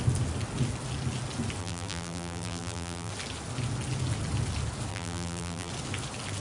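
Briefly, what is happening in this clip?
Steady rain falling on a hard surface, an even hiss dotted with individual drop impacts.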